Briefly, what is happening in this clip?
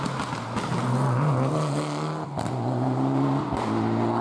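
Rally cars at speed on a tarmac stage, several in turn: engines revving hard, pitch climbing and dropping with each gear change and braking.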